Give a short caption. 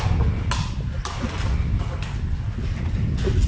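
Hollow knocks of a sepak takraw ball being kicked and bouncing on a concrete floor.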